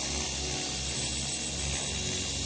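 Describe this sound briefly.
A model jet turbine in a radio-controlled helicopter running on the ground: a steady high-pitched whine over a rushing hiss of air.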